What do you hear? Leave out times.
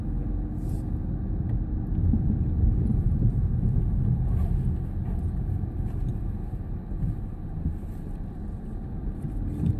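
Inside a moving car: steady low road and engine rumble, with a few brief light rattles or clicks scattered through.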